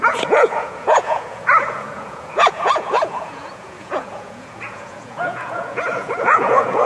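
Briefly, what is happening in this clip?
Young German Shepherd whining and yipping in short, high calls that come in clusters.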